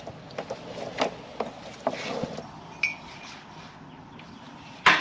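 Working noise from hands handling metal fittings and cable in a dirt trench: a short scraping burst at the start, then scattered clinks and knocks, with one sharp loud knock near the end.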